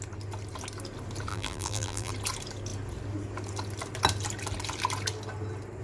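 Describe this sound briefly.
Balloon whisk with silicone-coated wires beating runny crepe batter of milk, eggs and flour in a bowl: wet sloshing and splashing with many irregular light clicks, as the batter is whisked smooth of lumps. A steady low hum runs underneath.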